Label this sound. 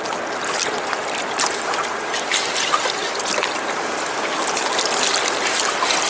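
electric fishing reel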